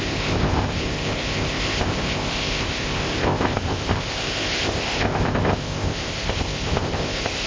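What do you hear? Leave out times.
Twin MAN V8 diesel engines driving Marine Jet Power 350X waterjets with the boat running at speed, a steady low engine drone under the rush of the jet wash and wind on the microphone.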